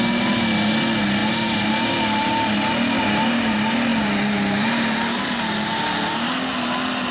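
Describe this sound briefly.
Light limited super stock pulling tractor's turbocharged diesel engine running flat out under load as it drags the sled.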